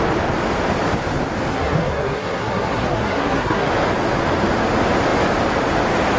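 Steady, loud rush of water from an artificial sheet-wave surf machine, the pumped water curling into a standing barrel wave as a surfer rides it.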